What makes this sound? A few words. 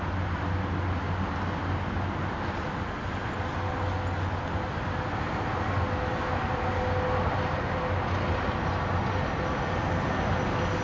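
jet airliner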